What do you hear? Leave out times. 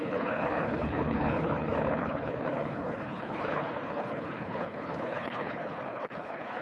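Military helicopters and an MV-22 Osprey tiltrotor flying past low overhead: a loud rotor and turbine drone whose low pitch slides down as they pass.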